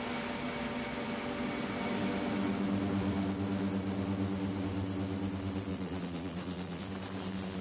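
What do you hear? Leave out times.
Ultrasonic tank running: submerged stainless-steel transducer boxes drive cavitation in circulating water, giving a steady hum with several tones over a hiss.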